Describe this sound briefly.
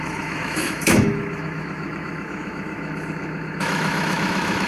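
Caterpillar backhoe loader's diesel engine idling steadily, heard inside the cab.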